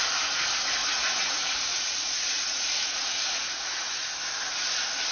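Compressed-air blow gun hissing steadily as it blasts chips and coolant off a freshly CNC-engraved brass part.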